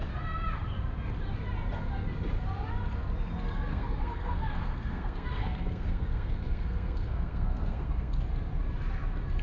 Qingnian Park, Wanhua Dist., Taipei City - walking in the Park
in the Park, Primary school students are practicing softball, traffic sound